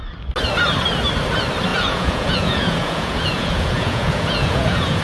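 Birds calling in many short, falling calls, several each second, over a steady low rumble; the sound comes in abruptly about half a second in.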